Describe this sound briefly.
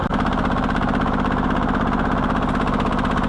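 Single-cylinder diesel engine of a công nông farm cart running under load with rapid, even firing pulses as it hauls a cartload of firewood along a dirt track.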